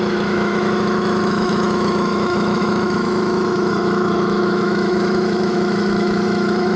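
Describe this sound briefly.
Vacuum pump running steadily with a pitched mechanical hum as it pulls vacuum on the oven chamber through the cold trap.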